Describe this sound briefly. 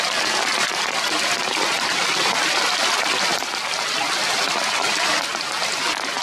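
Steady rain falling, a dense patter of many drops.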